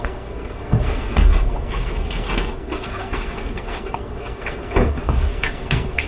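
A person chewing a bite of breaded, air-fried onion ring, with scattered crisp crunches and mouth sounds. Two heavier low thumps come about half a second in and again about four and a half seconds in.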